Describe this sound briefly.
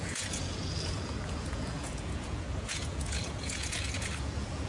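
A few sharp clicks and clacks as a folding metal hammock-chair frame is set up and a steel carabiner hook is clipped onto a frame post.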